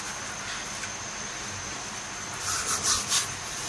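Hands scrubbing peeled bitter gourds with salt, a steady gritty rubbing with a few louder scrubbing strokes about three seconds in; the salt rub draws out the gourds' bitterness.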